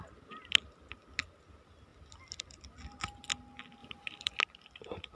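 Scattered small clicks and taps of hands handling a caught grouper while threading it onto a rope stringer, the loudest about half a second in.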